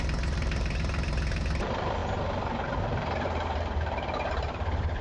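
Tractor engine running with a steady low chug. About one and a half seconds in it switches abruptly to a different engine sound with a faster low pulsing.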